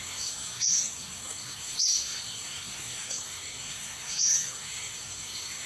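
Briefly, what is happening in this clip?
Forest ambience: a steady high insect drone.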